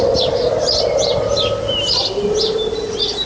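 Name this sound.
birds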